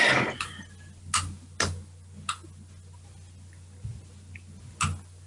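A few short, faint clicks, four in all and spaced irregularly, over a low steady hum during a pause in speech.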